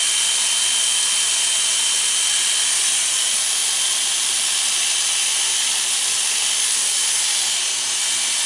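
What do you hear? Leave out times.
Corded electric hair clippers running steadily while cutting short hair over a comb.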